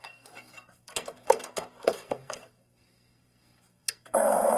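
Clicking and clattering as a LiPo battery is connected and handled inside an RC excavator's body, then a toggle-switch click about four seconds in. Right after it, the excavator powers up with a loud, steady, engine-like hum with a high whine.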